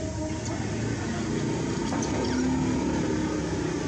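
A few faint, short, high-pitched animal squeaks or chirps over a steady low hum.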